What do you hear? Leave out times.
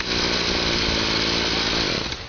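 Hitachi 22cc two-stroke brush cutter engine revving up to a steady high speed.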